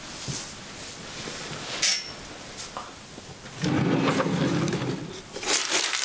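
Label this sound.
drawer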